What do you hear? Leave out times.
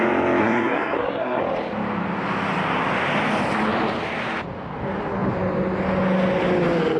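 Sports cars driving on a race track, one after another, their engines rising and falling in pitch as they pass and accelerate.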